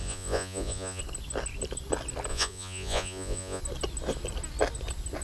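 A person chewing food close to the microphone, with many irregular wet clicks and crunches, the sharpest about two seconds in. Behind it an insect chirps steadily, a high pulse about five times a second.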